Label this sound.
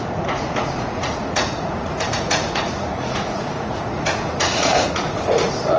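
chalk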